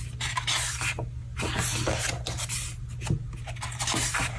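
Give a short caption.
Pages of a thick photobook being turned and smoothed open by hand: faint paper rustling and sliding with a few light taps, over a faint steady hum.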